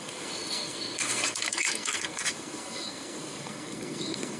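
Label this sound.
clinking objects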